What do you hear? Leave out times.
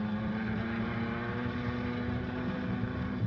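Dune buggy engine running hard under way, heard from on board, its note rising and falling again and again as the throttle is worked over the trail.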